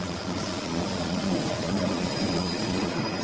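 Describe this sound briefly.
Box beam roll forming machine running: a steady rumble and clatter of the forming rolls and drive.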